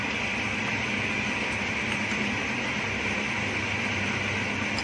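Steady hum and rushing whir of a running fan motor.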